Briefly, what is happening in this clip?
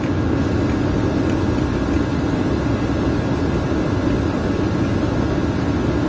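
Forced-air torpedo heater running steadily, its hot blast heating an aerosol can of starting fluid.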